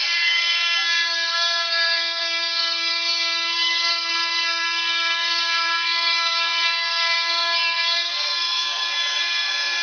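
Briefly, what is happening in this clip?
Oscillating vibrating saw running with a steady, high-pitched buzz, its rasp swelling now and then as the blade cuts into a fiberglass part.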